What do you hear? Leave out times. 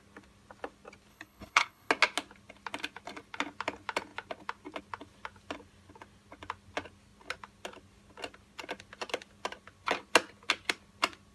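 Screwdriver work on a hoverboard's plastic body shell: an irregular run of small clicks and taps as screws and the shell are handled, with a faint steady hum underneath.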